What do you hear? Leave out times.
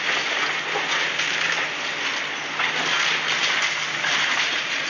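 Demolition excavators tearing down a brick building: a diesel engine running steadily under a continuous crunch and clatter of breaking masonry and wood.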